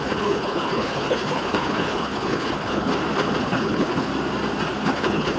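Small rail motorcar running along the track: a steady rumble of the vehicle and its steel wheels on the rails, with scattered clicks over the rail joints.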